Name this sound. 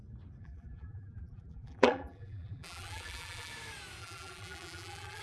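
drill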